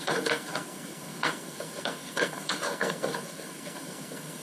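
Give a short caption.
Clicks, taps and knocks of roof rail parts and hardware being handled and fitted onto a Ford Bronco's hardtop, coming in small clusters.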